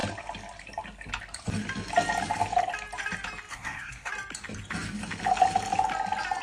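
Lime juice trickling and dripping from a lever-arm citrus press into a glass carafe as lime halves are squeezed.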